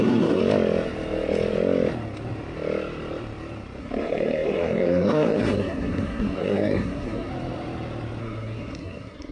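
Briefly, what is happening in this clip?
Single-cylinder four-stroke dirt bike engine being ridden off-road.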